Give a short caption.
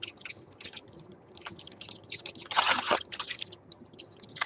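Plastic trading-card pack wrapper crinkling and crackling in irregular bursts as it is torn and peeled open by hand.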